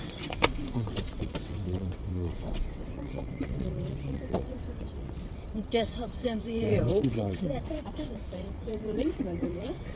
- Hebewerk in Betrieb - Besucher - polnische Ortsnamen - 11.05.2008
Das Schiffshebewerk Niederfinow wurde 1934 in Betrieb genommen und ist damit das älteste noch arbeitende Schiffshebewerk Deutschlands. Es liegt am Oder-Havel-Kanal bei Niederfinow in Brandenburg. Am Nordrand des Eberswalder Urstromtals überwindet das technische Bauwerk einen Höhenunterschied von 36 Metern.